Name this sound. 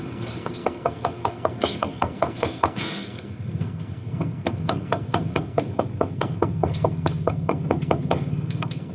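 connecting rod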